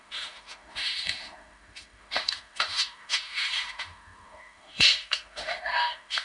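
Sandals scuffing and shuffling on a concrete floor, with rustling scuffs throughout. There is one sharp, loud click about five seconds in, then a brief wavering whine.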